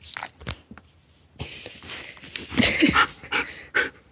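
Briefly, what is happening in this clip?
A husky snuffling and breathing close to the microphone as it noses about, with scattered small clicks and rustles.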